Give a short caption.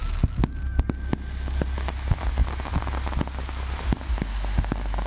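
Aerial fireworks display: a dense, continuous barrage of shell bursts and crackling over a steady deep rumble.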